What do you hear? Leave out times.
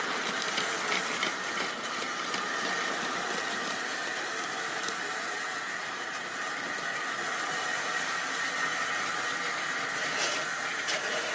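Model railway train of goods wagons running past on the track.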